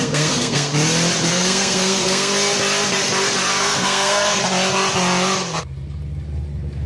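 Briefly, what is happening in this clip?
Off-road 4x4 engine revving hard under load.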